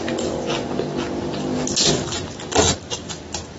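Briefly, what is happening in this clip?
Close-up eating sounds.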